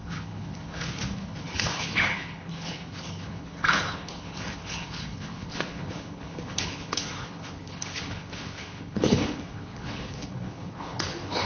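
Asian small-clawed otters playing and wrestling over a person's lap: irregular scrabbling, rustling and fur-handling noises, with a few louder short bursts, over a low steady hum.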